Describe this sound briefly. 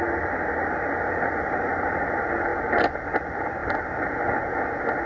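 Shortwave radio hiss and static from a Tecsun S-2200x receiver tuned to 4625 kHz in upper sideband, with the UVB-76 'Russian buzzer' faint in the noise floor.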